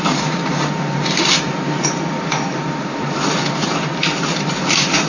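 Light clicks and taps of a silicone pastry brush against a small bowl of egg yolk and on the pastry while glazing, scattered and irregular, the sharpest about five seconds in, over a steady faint room hum.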